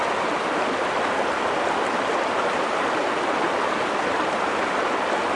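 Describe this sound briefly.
Shallow river running over rocks: a steady rush of water.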